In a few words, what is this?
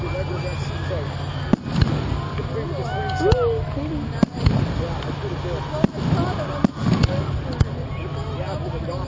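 fireworks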